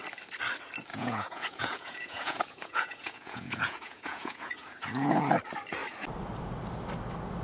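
A dog playing with a plastic frisbee, growling briefly about a second in and louder around five seconds in, amid quick clicks and scuffs. About six seconds in it cuts to the steady low hum of a car driving, heard from inside the cabin.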